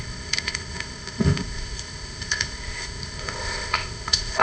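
Small metal parts clicking and ticking as a 1/4 inch socket head screw is fitted into an aluminium bracket and turned with a hex key, with a louder knock near the end.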